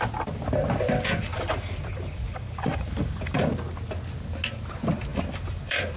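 Whole watermelons being set into a large aluminium basin, knocking against the metal rim and against each other in a scattering of short thuds and clunks, the sharpest about 0.5, 3.5 and 5.5 seconds in.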